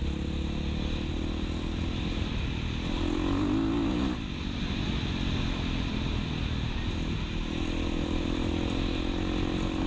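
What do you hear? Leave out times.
Dirt bike engine pulling steadily at speed, heard from the bike with wind noise on the microphone.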